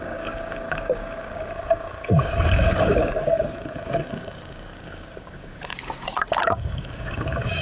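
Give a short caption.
A diver's breathing regulator heard underwater, breathing slowly.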